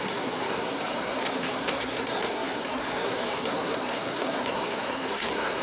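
Lock pick clicking and scraping over the pin stack of a solid brass padlock under tension: light irregular ticks, with one sharper click about five and a half seconds in, over a steady hiss. The lock is not giving, and the picker thinks a pin may be broken.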